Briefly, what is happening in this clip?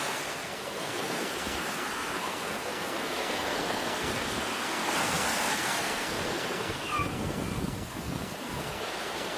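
Sea surf: waves washing in on a beach.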